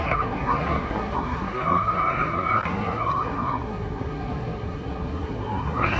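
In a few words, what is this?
wind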